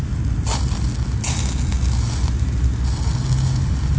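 Wood fire burning in a small gasifier camp stove under a grilling burger patty: a few sharp crackles, about a second apart, over a steady low rumble.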